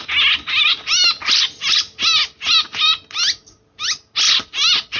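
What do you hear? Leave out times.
Ochraceous bulbuls calling back and forth between a caged decoy and a wild bird.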